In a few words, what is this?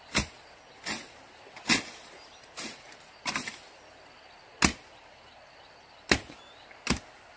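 chopping wood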